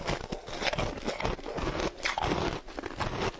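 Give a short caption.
Ice being bitten and crunched close to the microphone, a dense stream of crackling crunches, mixed with a metal spoon scraping in a glass bowl of ice and juice.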